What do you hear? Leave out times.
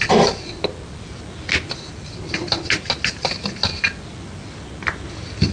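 Wooden rolling pin clicking and knocking on a stone kitchen counter as a roti is rolled out.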